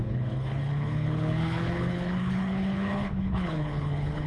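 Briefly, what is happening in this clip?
Four-cylinder race car engine heard from inside the cockpit.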